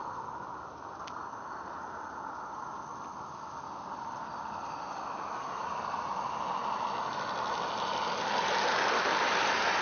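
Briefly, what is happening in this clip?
Gas-fired live-steam garden-railway locomotive, an Accucraft Edrig 0-4-0, hissing steadily.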